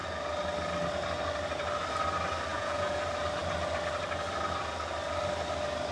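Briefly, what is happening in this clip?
Steady mechanical drone: a low hum with constant tones over an even hiss, running unbroken.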